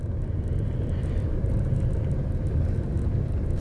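Car driving along a town street, heard from inside the cabin: a steady low rumble of engine and tyre noise.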